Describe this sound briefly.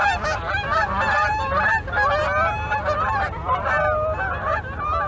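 A flock of Canada geese honking continuously as they fly overhead, many calls overlapping.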